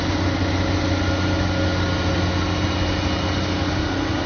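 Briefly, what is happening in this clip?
Komatsu PC210 hydraulic excavator's diesel engine running.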